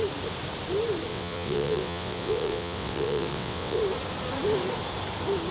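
A bird's low hooting call: a run of about nine evenly spaced notes, each rising and then falling in pitch, coming about three-quarters of a second apart.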